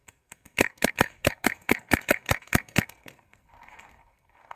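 Shocker RSX paintball marker firing a quick string of about a dozen shots, roughly five a second, then stopping.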